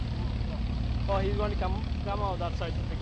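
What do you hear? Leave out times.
Engine of a wooden abra water taxi running steadily under way, a low drone.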